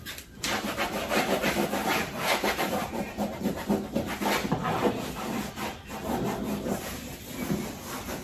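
A cloth rubbing and wiping across a granite kitchen backsplash and countertop in quick, irregular strokes.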